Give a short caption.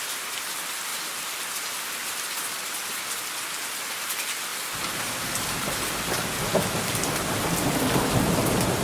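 Steady rain falling.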